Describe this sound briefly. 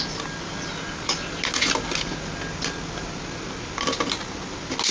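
Soft, scattered clicks and crackles of a thin plastic drink bottle being handled while a rubber band is threaded through it.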